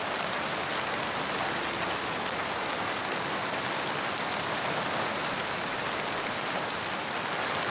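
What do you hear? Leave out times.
Heavy rain falling steadily, an even, dense hiss without let-up.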